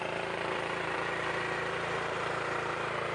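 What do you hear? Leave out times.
Small single-cylinder engine of a walk-behind motor hoe (rotary tiller) running steadily at an even pitch while it tills the soil.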